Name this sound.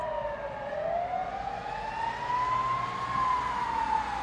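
siren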